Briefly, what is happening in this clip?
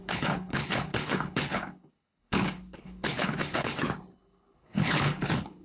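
Typewriter keys clacking in quick runs of strikes, with a short pause.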